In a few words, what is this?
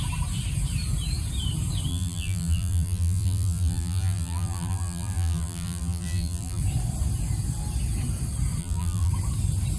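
cat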